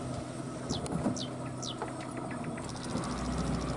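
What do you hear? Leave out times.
Vehicle engine running at a steady low hum as it drives slowly, with birds calling over it.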